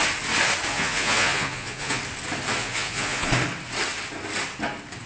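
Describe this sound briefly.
Plastic bag crinkling and cardboard box rustling as an amplifier is lifted out of its carton and unwrapped, with scattered knocks and bumps.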